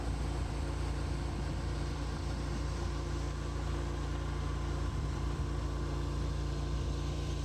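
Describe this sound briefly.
Portable band sawmill's engine running steadily with the band blade turning.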